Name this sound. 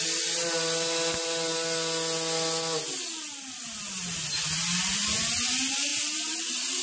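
RC helicopter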